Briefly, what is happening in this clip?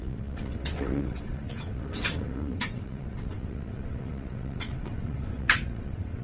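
Irregular sharp clicks and handling noise as a keyboard's cable is freed from its tie and unwound, over a steady low hum.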